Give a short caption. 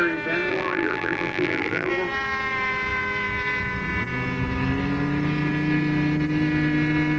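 Radio-controlled model airplane engines running at high speed, with their pitch rising and falling slowly as the planes fly, and at times more than one engine heard together.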